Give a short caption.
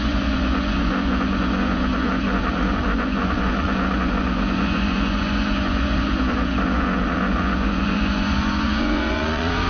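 Aprilia RSV4 V4 motorcycle engine in a Thunder GB08 race prototype, heard onboard through a lap.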